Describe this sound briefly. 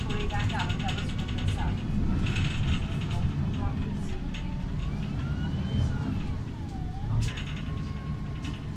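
Inside a MAN NL313 CNG city bus on the move: the low rumble of its natural-gas engine and the road, with interior fittings rattling and clicking. Whining tones dip down and rise back up in pitch a few times.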